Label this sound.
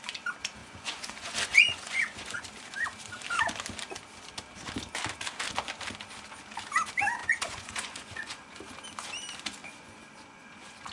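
puppy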